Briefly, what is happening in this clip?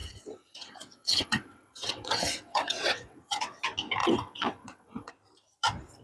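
Spoons and chopsticks clicking and tapping against ceramic bowls, mixed with slurping and chewing as several people eat soup and fish.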